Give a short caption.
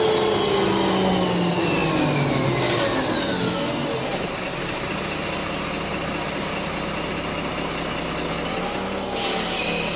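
Karosa B951E city bus with a Voith automatic gearbox, heard from on board.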